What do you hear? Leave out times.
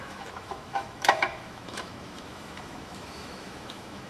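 Metal tool clinks and knocks as the timing-belt tensioner pulley is unbolted with a 14 mm socket and taken off the engine, with a handful of sharp clicks and several short squeaky sounds in between.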